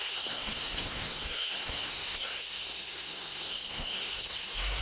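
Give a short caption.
Handheld angle grinder cutting through a green marble tile, a loud, steady, high-pitched grinding hiss.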